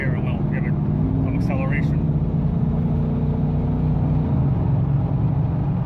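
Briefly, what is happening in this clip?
Cabin sound of a 1997 Pontiac Trans Am WS6 on the road: its LT1 V8 gives a steady drone under road noise.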